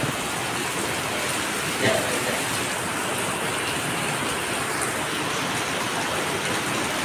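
Steady rain falling on wet paving and puddles, an even hiss throughout, with one brief louder sound about one and a half seconds in.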